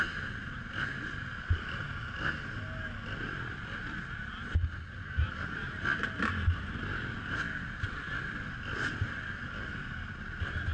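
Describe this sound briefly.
Motocross bikes idling together at the starting gate, a steady drone. A few short dull knocks come through over it.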